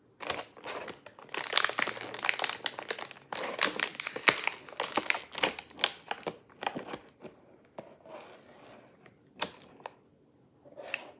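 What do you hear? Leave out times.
Thin clear plastic blister packaging crinkling and crackling as toy figures are pried out of their moulded pockets.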